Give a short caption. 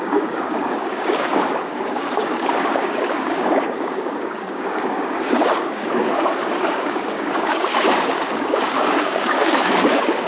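Swimming-pool water splashing and sloshing close to an action camera, rising and falling unevenly, with a few sharper splashes.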